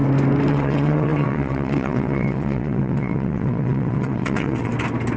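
Subaru Impreza STi rally car's turbocharged flat-four engine, heard from inside the cabin, holding steady revs on a gravel straight over road and tyre noise. A run of sharp clicks comes in near the end.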